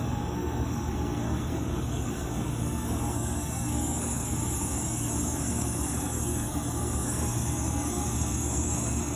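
Steady outdoor background noise: a constant low hum under an even hiss, with no distinct events.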